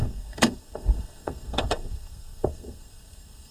Sound effects > Vehicles
Car door opening (external)